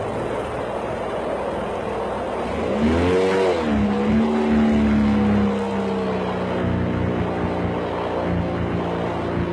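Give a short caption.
Boat engine running hard under way.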